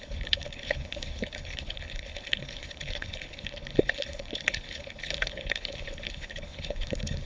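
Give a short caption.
Underwater sound on a coral reef, picked up by a submerged camera: a steady hiss thick with short, sharp clicks and crackles, over a low rumble of moving water.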